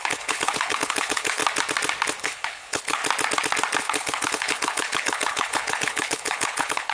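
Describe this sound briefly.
Planet Eclipse Gmek mechanical paintball marker, running on compressed air, fired rapidly by hand on its slide trigger.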